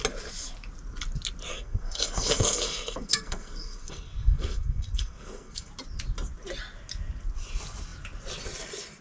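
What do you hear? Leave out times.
People eating noodles: chewing and biting close to the microphone, with scattered sharp clicks.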